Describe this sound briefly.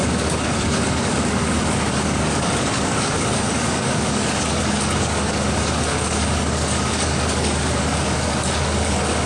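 Heavy engine of the barn-scraping machine running steadily with a deep, even hum.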